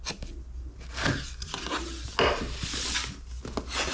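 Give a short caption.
A cardboard box being handled on a wooden table: irregular knocks and thunks as it is set down and turned.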